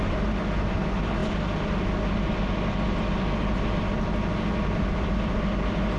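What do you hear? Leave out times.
A car driving along.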